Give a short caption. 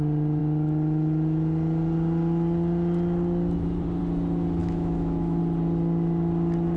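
Single-turbo 2JZ straight-six of a 1995 Toyota Soarer pulling steadily on the road.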